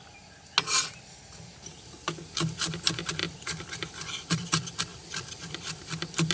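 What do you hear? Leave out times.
Chef's knife chopping garlic cloves on a wooden cutting board, each stroke a sharp knock of the blade against the board.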